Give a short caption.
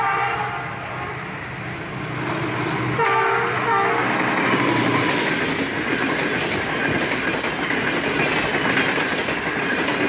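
Train horn sounding one long blast.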